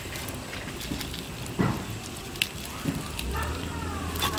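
Scattered small clicks and wet crackling as hands clean a bhetki fish against a boti blade, tearing out the gills and guts. A low hum and a faint curving call join about three and a half seconds in.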